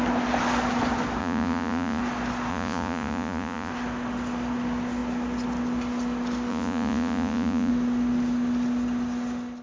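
City street traffic noise with a steady low hum from a nearby motor holding one pitch; the sound cuts off suddenly near the end.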